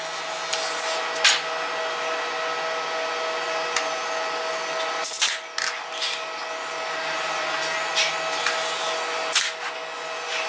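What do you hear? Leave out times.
Pneumatic brad nailer firing single shots into hardwood framing.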